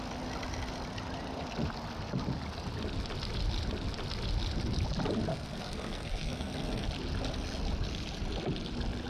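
Water splashing and trickling as a hooked Australian bass is played to the side of the boat and landed, with a few sharp knocks.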